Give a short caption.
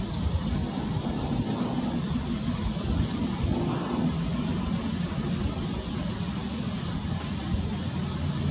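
American pipits calling: thin, high, short chirps at scattered intervals, some in quick pairs.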